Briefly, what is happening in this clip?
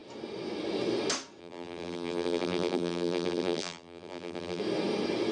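Hand hammer striking a red-hot steel tow ball on an anvil.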